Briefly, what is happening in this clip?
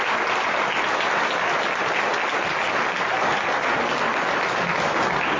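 Audience applause, a loud, steady ovation that keeps up without a break.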